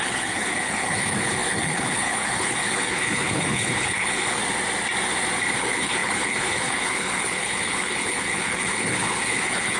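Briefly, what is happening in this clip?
Truck-mounted borewell drilling rig running steadily as it drills, its engine and compressor making a constant dense drone with a steady high whine.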